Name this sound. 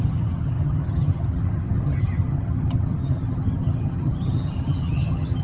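birds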